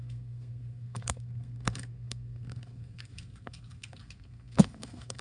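Scattered clicks, knocks and rustles of objects being handled, with one louder knock about four and a half seconds in, over a steady low hum.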